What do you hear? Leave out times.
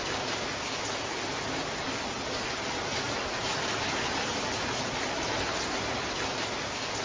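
Heavy rain falling steadily: a downpour's even hiss with no single drops or thunder standing out.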